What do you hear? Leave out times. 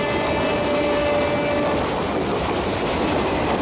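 Express passenger coaches passing at close range, wheels clattering over the rail joints with a steady rushing noise.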